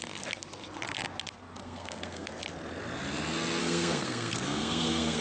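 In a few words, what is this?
quadcopter motors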